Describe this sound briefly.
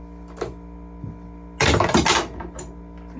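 Gun-cleaning rod and its fittings handled on a wooden workbench.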